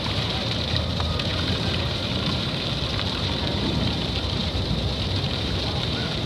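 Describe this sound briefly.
Steady hiss of a garden hose spraying water onto grass and an emu, over a low rumble.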